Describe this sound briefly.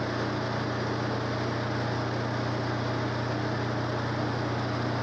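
Wood-Mizer LT15 bandsaw mill's engine running steadily at speed.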